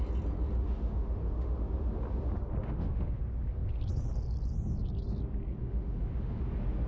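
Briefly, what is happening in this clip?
Loud, steady low rumble at the top of a ship's funnel while the ship is underway.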